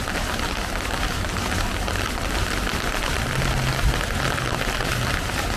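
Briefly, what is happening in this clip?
Steady rain falling, a constant wash of many small drop ticks.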